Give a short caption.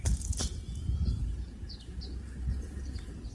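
Bulbul calling in short chirping notes over a low background rumble.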